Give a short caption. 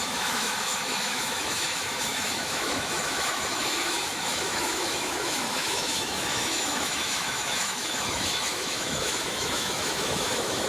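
ATR 72 turboprop engine running on the ground: a steady, loud turbine whine with high-pitched tones over a constant rush of air.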